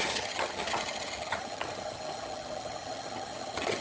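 A few faint metallic ticks over a steady low hiss, from the hot aluminium can pot and alcohol stove just after the flame has burned out.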